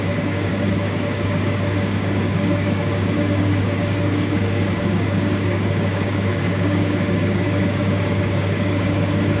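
Steady whir and low hum of an HP ProCurve chassis PoE switch's cooling fans and power-supply fans running as the switch powers back up and goes through its self-test.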